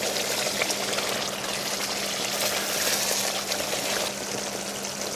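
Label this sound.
frying food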